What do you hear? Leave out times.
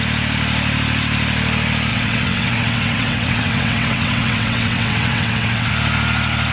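Small tractor engine running steadily as the tractor pulls an implement through soil.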